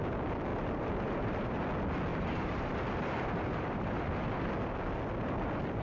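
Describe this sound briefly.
Steady wind rush and road noise from riding a motorcycle at speed, the wind loud on the microphone.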